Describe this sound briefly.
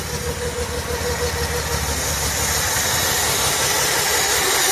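Two light clicks of the ignition key.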